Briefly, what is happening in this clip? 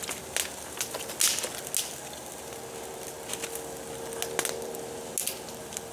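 Wood campfire crackling.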